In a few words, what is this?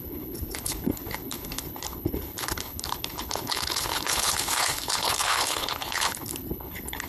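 foil wrapper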